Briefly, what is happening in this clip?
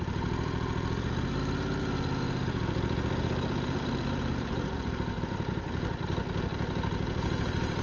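BMW F900R's parallel-twin engine and exhaust at low speed. It rises in revs a few times and holds a steady low-rev beat in the stretches between.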